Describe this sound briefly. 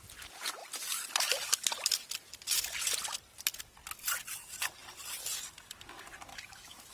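Shallow muddy seawater splashing and sloshing around rubber boots as they wade and shift through a tide pool: irregular small splashes and trickles.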